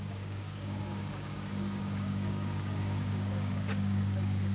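An engine running steadily with an even hum that grows a little louder about two seconds in. A single short click sounds near four seconds in.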